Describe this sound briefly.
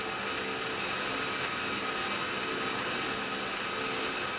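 Nakamura-Tome NTJ-100 CNC lathe cutting a part: a steady machine whine over the hiss of flooding coolant, with no pauses.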